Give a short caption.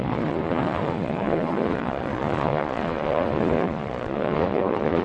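Lockheed Martin F-22 Raptor's twin Pratt & Whitney F119 turbofans heard from the ground as the jet manoeuvres overhead: a steady, rushing jet noise that rises and falls a little in loudness.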